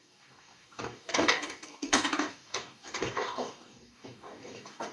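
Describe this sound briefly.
Refrigerator door being opened and shut while containers are moved around inside: a few bursts of knocks and clatter.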